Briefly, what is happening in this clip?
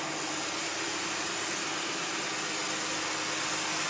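The diesel engine of a 1996 John Deere 710D backhoe loader idling steadily.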